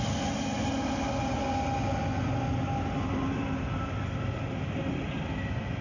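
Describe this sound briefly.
CSX 3127, a GE ES44AH diesel locomotive, sounds its horn for the grade crossing in three blasts.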